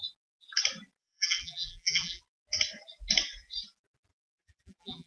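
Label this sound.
computer mouse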